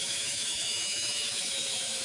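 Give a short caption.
Handheld Dremel rotary tool running at high speed with a small abrasive wheel, grinding a steel bobby pin into a lock pick.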